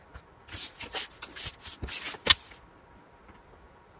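Sheet of patterned paper and a clear plastic ruler being slid and repositioned on a cutting mat: about two seconds of paper rustling and scraping, ending in a sharp tap about two and a half seconds in.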